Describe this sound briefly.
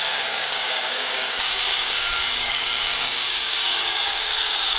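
Angle grinder with a thin cut-off disc cutting into a rusty steel circular saw blade.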